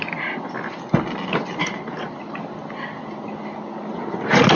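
A loaded plastic kayak being hauled over a fallen tree trunk in a river: a few scattered knocks and scrapes of the hull, then a loud bump and splash of water near the end.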